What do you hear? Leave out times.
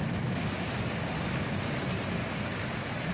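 Torrential rain coming down in sheets onto the street and hard surfaces.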